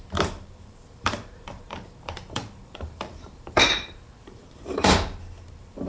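A run of light wooden taps and clicks, then two harder wooden knocks about three and a half and four and a half seconds in, the second the loudest: a small wooden mallet striking the freshly assembled hickory-handled dovetail mallet.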